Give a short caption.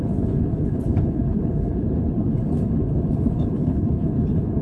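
Airbus A350 cabin noise in flight: a steady, even roar of engines and airflow, with a faint steady whine above it. A few light clicks and rustles from cutlery being unwrapped from a cloth napkin.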